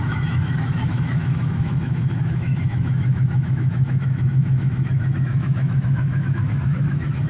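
Steady low drone of a car driving at highway speed on a wet road, heard from inside the cabin: engine and tyre noise.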